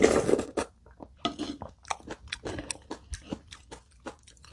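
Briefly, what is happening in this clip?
Close-miked eating: wet chewing and small mouth clicks, broken by several louder slurps of spicy soft-tofu ramen broth from a spoon.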